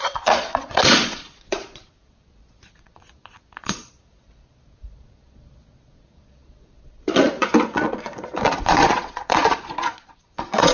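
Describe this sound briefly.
Crisp clicking, tapping and rattling from small plastic containers being handled and opened.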